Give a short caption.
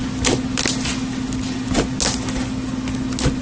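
Thick yellow slime squished, stretched and folded by hand, giving off many irregular sharp clicks and pops from trapped air, with a few louder pops. A steady low hum runs underneath.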